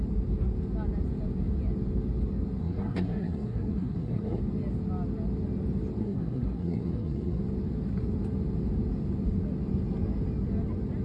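Steady jet engine and cabin noise inside an airliner taxiing at low speed: an even low rumble with a constant hum. Faint voices are heard in the cabin.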